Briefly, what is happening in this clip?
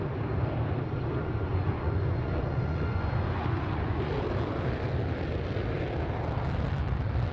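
Twin General Electric F404 turbofans of a pair of F/A-18C Hornets making loud, continuous jet noise with a deep rumble.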